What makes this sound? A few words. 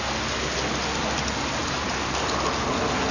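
rain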